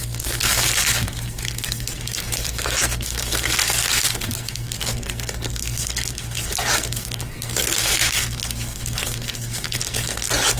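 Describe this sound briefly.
Foil wrappers of trading card packs being torn open and crinkled by hand, in a string of short noisy bursts. A steady low electrical hum runs underneath.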